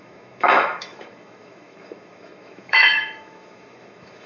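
A drinking glass clinks once with a short ringing about three seconds in, as it is picked up from the table. About half a second in there is an earlier short scraping knock on the tabletop.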